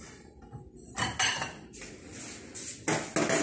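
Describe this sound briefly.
Metal tongs clinking and scraping against a stainless steel pot as cooked food is stirred and lifted out.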